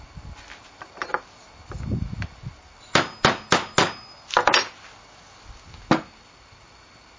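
A hammer tapping the end of a screwdriver set in a rusted slotted screw on a cast-iron hand grinder, to break the seized screw free. There are sharp metal-on-metal strikes: four quick ones, then a short cluster, then one more.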